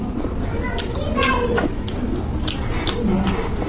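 Close-up chewing and lip-smacking of someone eating momos, with a run of sharp wet mouth clicks through the second half. A voice is heard briefly a little over half a second in.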